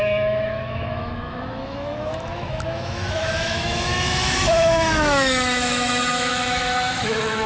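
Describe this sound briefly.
Mercedes Formula 1 car's 1.6-litre turbocharged V6 engine heard from trackside.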